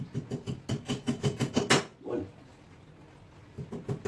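Rapid tapping knocks on a metal towel-bar bracket against a tiled wall, about six a second. The knocks come in a run of about two seconds, stop, and start again near the end.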